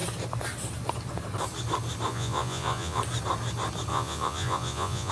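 Quick rhythmic breathing from a boxer dog, about three breaths a second, starting about one and a half seconds in. Before it come small irregular clicks from newborn boxer puppies suckling, and a steady low hum runs underneath throughout.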